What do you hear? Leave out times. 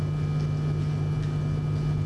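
A steady, loud low hum that does not change, with a few faint ticks in it.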